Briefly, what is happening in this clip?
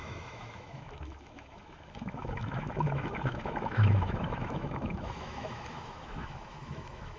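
Scuba diver breathing through a regulator underwater: a short hiss on each inhale and a louder bubbling rush on each exhale, three slow breaths in all.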